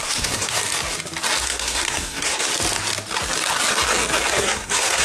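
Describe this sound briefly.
Latex twisting balloons squeaking and rubbing against each other and against the hands as they are bent, twisted and tied together, with many quick squeaks and creaks in a dense run.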